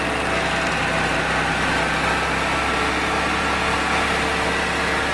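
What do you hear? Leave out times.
Stump grinder's engine running at speed while its cutting wheel grinds into a tree stump, the engine pitch wavering slightly as the wheel bites.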